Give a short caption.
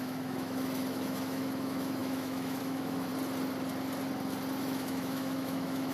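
Small gasoline engine running steadily at a fixed speed, driving a livestock-feed chopper.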